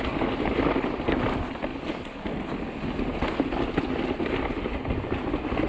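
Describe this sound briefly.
Mountain bike riding down a trail: constant rough tyre noise over dirt and stones.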